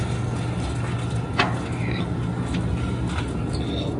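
Electric sliding-gate operator motor running with a steady low hum as the driveway gate slides, with one sharp click about one and a half seconds in.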